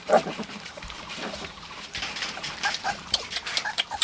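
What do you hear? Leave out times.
Four-week-old Rottweiler puppies eating raw chicken: small wet chewing and smacking clicks.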